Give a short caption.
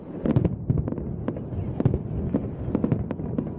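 Fireworks display.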